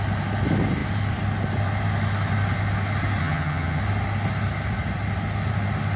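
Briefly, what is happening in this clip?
John Deere combine harvester working in wheat: a steady engine and threshing drone with a low hum, getting a little louder as it comes closer.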